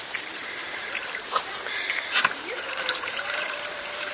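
Small water splashes and lapping around a moored boat, with a couple of light knocks. From about two and a half seconds in, the faint, slightly rising whine of a radio-controlled model boat's electric motor.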